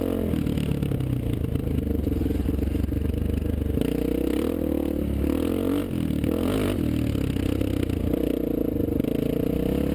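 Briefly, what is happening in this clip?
Honda XR400's air-cooled four-stroke single-cylinder engine running under load while the dirt bike is ridden, its revs rising and falling again and again with the throttle.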